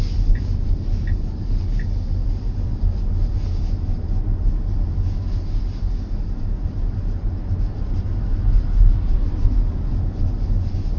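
Steady low road and tyre rumble inside an electric Tesla's cabin, driving at low city speed with no engine sound.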